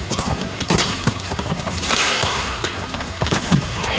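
Badminton rally: racket strings hitting the shuttlecock several times in an uneven rhythm, with players' footsteps on the court. The sharpest hit comes near the end.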